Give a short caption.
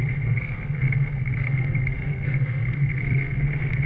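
Steady hum and hiss of a road bicycle riding on pavement, picked up by a handlebar-mounted camera.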